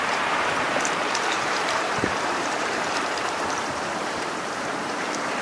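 Small sea waves washing over the shore, a steady fizzing hiss with scattered faint ticks of water.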